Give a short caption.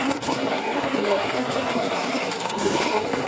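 Pillar drill press drilling a large hole in a steel block, its motor and spindle running steadily as the bit cuts.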